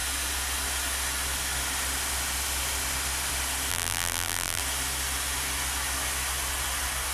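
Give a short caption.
Tormach 770 CNC mill running a cut on a metal part.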